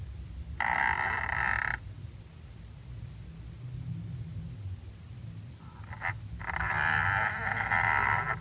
A strange water meter. Nobody's using water, but the counter makes roundtrips, a little +1, a little -1, and... +1, -1, +1, -1...... and again again again... This makes curious sounds !